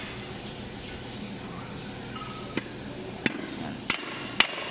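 A handful of sharp, short clicks and taps, mostly in the second half, as a new brake lining is pressed and shifted against a steel brake shoe, over a steady low hum.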